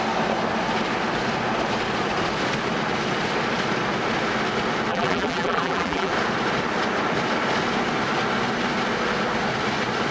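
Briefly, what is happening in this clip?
Steady road noise of a car driving at speed: tyres rolling on pavement and the engine running, holding an even level throughout.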